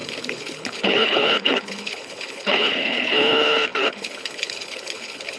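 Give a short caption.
Slow breathing through a scuba regulator underwater.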